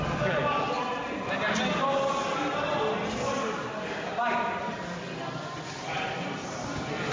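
Men's voices calling out and talking in a sports hall during a kickboxing bout, with one louder call about four seconds in.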